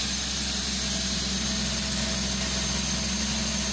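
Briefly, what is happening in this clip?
Doosan D24 four-cylinder diesel engine of a portable 185 CFM air compressor running at a steady speed, an even drone with a constant hum.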